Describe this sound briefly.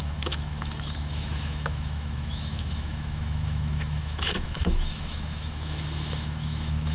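A CZ Varmint MTR .22 LR bolt-action rifle being handled and fired.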